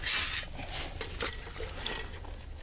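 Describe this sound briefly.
Steel trap chain and a body-grip trap clinking and rattling as they are handled, in scattered bunches of metallic clinks over a steady low rumble.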